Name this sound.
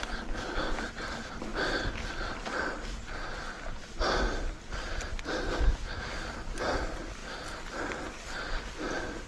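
heavy breathing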